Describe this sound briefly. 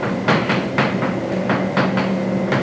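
Chalk writing on a blackboard: a quick, irregular run of short taps and scraping strokes as symbols are chalked in.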